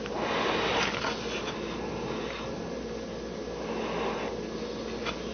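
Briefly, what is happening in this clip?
Hard plastic parts of a vintage toy jet clicking and knocking as they are picked up and handled.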